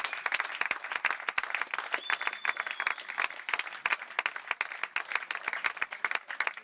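Sustained applause: many hands clapping in a dense, steady crackle, an ovation for a player leaving the pitch.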